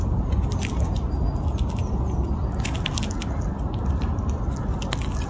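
Outdoor ambience: a steady low rumble with scattered crisp clicks and crackles, thickest around two and a half and four and a half seconds in.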